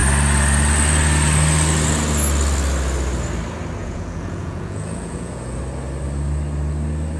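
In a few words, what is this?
vehicle engine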